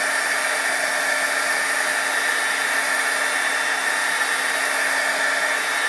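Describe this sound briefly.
Embossing heat tool blowing steadily, its fan motor humming with a constant tone while it melts a layer of embossing powder.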